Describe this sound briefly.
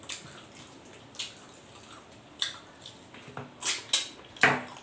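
Close-up wet eating sounds as roast pork trotter and rice are eaten by hand.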